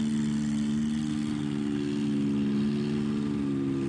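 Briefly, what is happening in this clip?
Engines of a Kubota rice combine harvester and a tracked rice-sack carrier running together in a steady drone, their pitch shifting slightly now and then.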